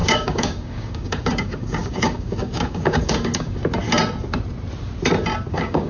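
Scattered light clicks and taps, with some rubbing in between, as the rigid top panel of a sunshade is handled and fitted into place on the open lid of a hard case.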